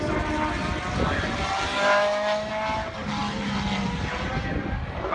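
Cosworth 3.0-litre V8 engines of historic Formula 1 cars at racing speed around the circuit. The engine pitch glides up and down, climbing clearly about one and a half seconds in.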